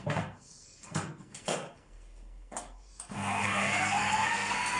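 Plastic clicks and knocks as the food processor's bowl and lid are handled and locked, then about three seconds in its electric motor switches on, its whine rising as it spins up and settling into a steady run, beating the eggs and sugar for a sponge cake.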